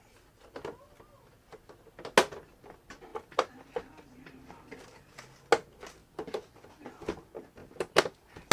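Irregular sharp clicks and knocks of the plastic casing of a Dell Inspiron One all-in-one PC being handled and shifted on the bench during disassembly.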